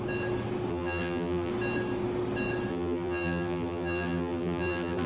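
Patient monitor's pulse oximeter beeping with each heartbeat: short, even beeps of one unchanging pitch about every three-quarters of a second, around 80 a minute, over a steady low hum.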